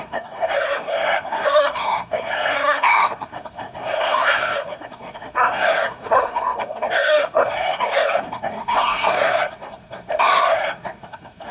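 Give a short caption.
Chickens in a backyard flock calling almost without pause, one call after another with only short breaks.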